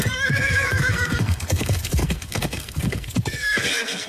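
Rapid horse hoofbeats with a horse whinnying: one wavering whinny in the first second and a half, and a shorter call near the end.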